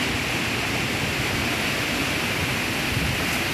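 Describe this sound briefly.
Storm-force wind and driving rain through trees, a steady dense rushing hiss.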